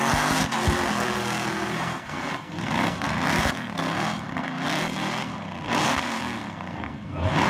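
Cammed Holden Commodore doing a burnout, its engine revving hard with the pitch rising and falling in repeated surges about once a second, over the steady noise of the spinning rear tyres.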